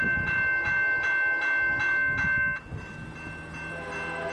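Railway level-crossing warning bell ringing steadily, about three strokes a second, then stopping about three seconds in. A fainter steady low hum follows.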